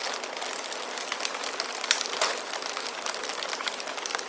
Sound effects > Objects / House appliances
scrunched plastic bag self-unfolding
A bunch of supermarket plastic bags nested into a larger plastic bag. First, these bags were scrunched to a very compact size, and then let were let expand on their own. The resulting sound remembers weak rain or a calm bonfire. Recorded with Zoom H2.
bag, bonfire, plastic, rain, unfolding